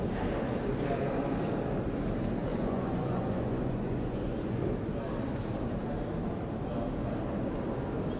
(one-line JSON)
{"title": "berlin, potsdamer straße: neue nationalgalerie - the city, the country & me: new national gallery", "date": "2012-04-26 15:00:00", "description": "audience during the exhibition \"gerhard richter panorama\"\nthe city, the country & me: april 26, 2012", "latitude": "52.51", "longitude": "13.37", "altitude": "34", "timezone": "Europe/Berlin"}